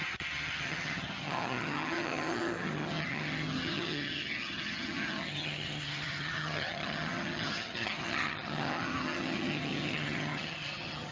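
Motocross dirt-bike engines revving hard on the track, the pitch climbing and dropping again and again with the throttle and gear changes, broken briefly about half a second in and just before the end.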